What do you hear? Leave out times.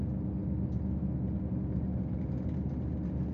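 Inside a Neoplan Starliner coach under way: the MAN D2066 turbo-diesel engine running steadily, with road noise and interior parts rattling.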